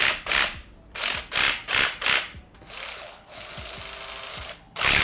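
Black & Decker Multi EVO cordless drill body with its jigsaw head run in a string of short trigger bursts, the blade moving back and forth in quick blips. Then a steadier, quieter run for about a second and a half, and another short burst near the end.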